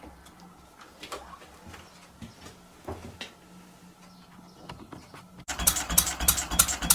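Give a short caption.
Small single-cylinder model true diesel engine (20 mm bore, 40 mm stroke) running with a rapid, even knock. Unclamped and bumping around on the bench.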